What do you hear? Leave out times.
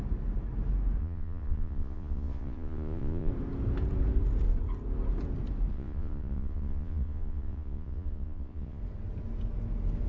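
BMW 335d's twin-turbo diesel straight-six running under load, heard from inside the cabin over a steady low rumble of engine and road noise.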